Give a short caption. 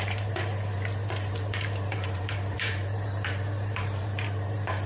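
Scattered light clicks and taps as a wooden spoon scrapes washed raw peanuts out of a plastic colander into a pan of coconut milk, over a steady low hum.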